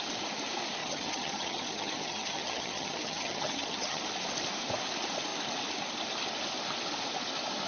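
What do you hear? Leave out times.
Shallow rocky stream running steadily.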